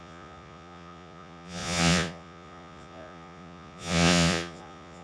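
Industrial sewing machine stitching in two short runs, each speeding up and slowing down within about half a second, about two seconds apart. A steady motor hum continues between them while a sleeve is sewn into a gown.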